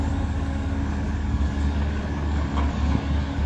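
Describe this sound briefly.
Diesel engine of a wheeled material-handling crane running steadily as it works a clamshell grab loading bulk corn, with a couple of sharp metal clanks.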